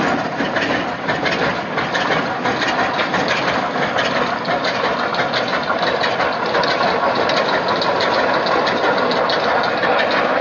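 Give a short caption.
1918 Case 20-40 tractor's two-cylinder engine running with a steady, rapid mechanical clatter while the tractor is driven off.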